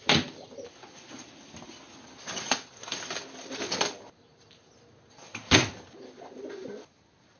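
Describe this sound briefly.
A key ring jangling as a key is pushed into a door lock and turned, with sharp metallic clicks and rattles. It comes in a string of short clips that cut off abruptly several times, and car sounds come first.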